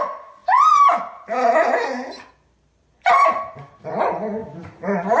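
Pet dog howling in a run of about six short calls with brief gaps between them. Each call starts sharp and loud with a quick rise and fall in pitch, and some trail off into a rougher, wavering yowl.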